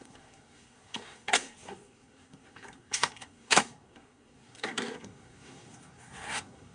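Canon PIXMA MG3640S inkjet printer's plastic ink cartridge chamber door and front covers being closed by hand: a series of sharp plastic clicks and knocks, the loudest about three and a half seconds in.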